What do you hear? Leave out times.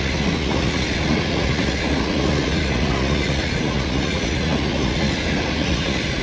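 EP2K electric locomotive and its passenger coaches passing through a station without stopping, with the rush of the train and the clatter of wheels on rail.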